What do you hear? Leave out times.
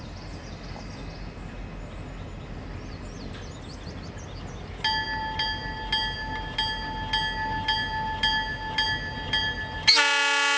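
GP38-2 diesel locomotive approaching with a low rumble.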